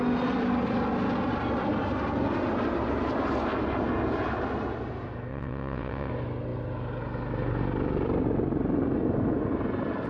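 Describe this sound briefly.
Westland Lynx military helicopter flying aerobatic manoeuvres: its rotor and twin turboshaft engines run steadily, with tones that slowly glide in pitch.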